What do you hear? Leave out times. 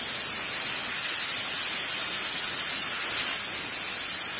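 Nitrogen hissing out of a refrigeration system as its pressure-test charge is vented before evacuation.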